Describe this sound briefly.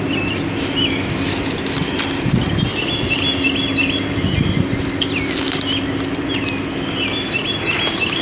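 Songbirds singing short, repeated chirping phrases, over scattered rustles and crackles of dry straw mulch underfoot and a faint steady low hum.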